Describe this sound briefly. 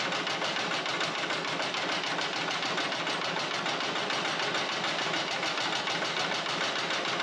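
Milling machine running and cutting metal in one steady continuous cut, with a fast even rhythm, as the table is fed by hand.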